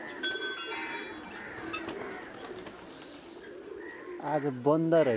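Pigeons cooing, with a short metallic ring about half a second in that fades within half a second. A person's voice near the end is the loudest sound.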